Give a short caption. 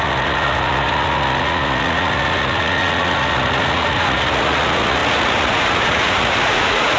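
A 325 cc quad's engine running loud and close.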